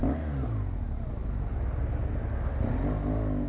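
Motorcycle engine running at low speed while the bike is ridden slowly and manoeuvred to park, its note rising and falling briefly twice with small throttle changes.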